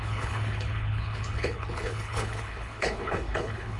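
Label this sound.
handling objects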